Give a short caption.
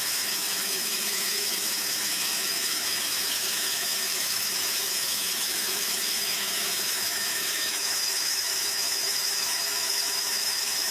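Band saw cutting through a wooden plank: a steady, high-pitched hiss of the blade running through the timber, with a faint steady hum beneath.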